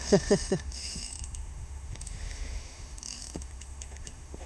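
Spinning reel being cranked in short spells while reeling in a hooked small smallmouth bass, its gears whirring and clicking.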